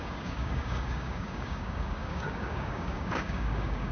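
Low steady outdoor rumble of traffic around a parking lot, with one sharp click a little past three seconds in.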